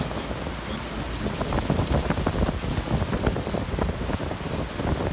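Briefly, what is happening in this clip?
Roar of the American Falls and churning water, heard from a boat's deck, with strong gusty wind buffeting the microphone.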